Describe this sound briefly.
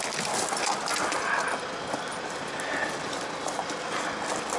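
Steel snow chain links clinking and rattling as the chain is pulled and adjusted around a van's tyre.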